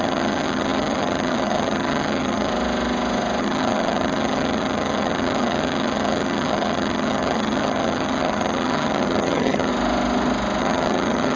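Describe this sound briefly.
Film projector running steadily: a constant mechanical hum from its motor and film transport, with no soundtrack.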